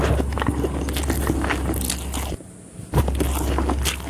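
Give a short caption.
Close-miked chewing of a hand-fed mouthful of chicken biryani rice: a run of wet mouth clicks and smacks.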